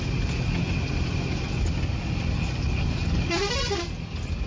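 A bus engine runs with a steady low rumble, heard from inside the bus. About three and a half seconds in, a vehicle horn gives one short toot with a wavering pitch.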